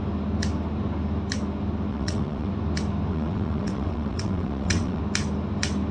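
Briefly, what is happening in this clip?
Hairdressing scissors snipping hair, about seventeen sharp snips.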